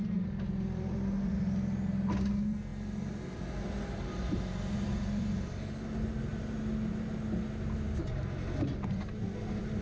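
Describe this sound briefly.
Valmet 840 forwarder's diesel engine running under the load of its hydraulic crane, the drone strengthening and easing as the grapple lifts logs, with a few sharp knocks.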